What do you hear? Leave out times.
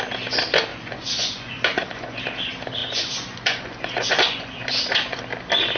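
Hands fitting small metal parts (bolts and washers) into the air suspension pump's housing: irregular clicks, scrapes and rustling, over a steady low hum.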